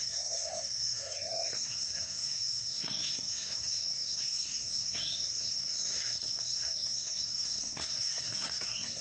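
Steady, high-pitched drone of an insect chorus, with a few scattered clicks and knocks.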